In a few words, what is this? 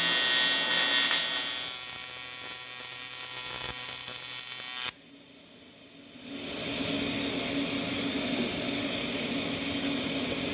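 TIG welder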